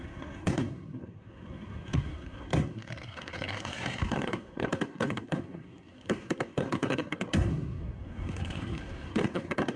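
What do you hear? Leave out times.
Fireworks display: aerial shells bursting in a steady, rapid run of sharp bangs mixed with dense crackling.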